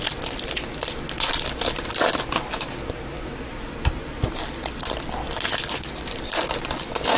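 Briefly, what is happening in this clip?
Foil wrapper of a basketball trading-card pack crinkling as hands handle it and slide the cards out: irregular rustling.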